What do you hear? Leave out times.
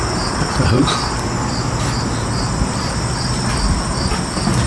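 Crickets trilling steadily in a high-pitched chorus.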